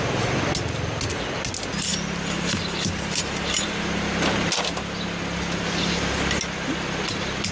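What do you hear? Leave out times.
Wooden stakes being handled and set in the ground.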